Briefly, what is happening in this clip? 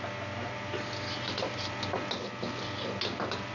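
Restaurant kitchen at work: metal utensils clanking against pots and pans, with running water and sizzling, over a steady hum.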